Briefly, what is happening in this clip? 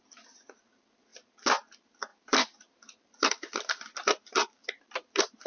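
A tarot deck being shuffled by hand close to a clip-on mic: irregular card clicks and papery scrapes in bursts.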